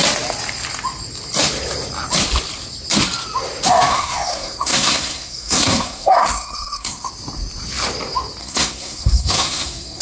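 A hand blade slashing through grass and weeds, about one sharp swish a second, over a steady high drone of crickets.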